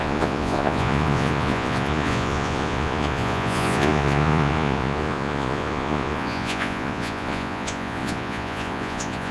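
Road traffic going past, with a low vehicle engine hum for a few seconds near the start and scattered light clicks.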